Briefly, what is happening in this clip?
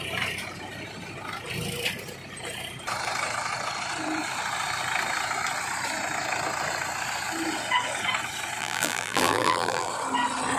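Diesel tractor engine running as it works through mud.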